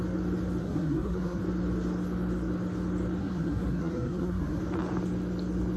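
Steady low hum of aquarium equipment running, with a faint hiss over it.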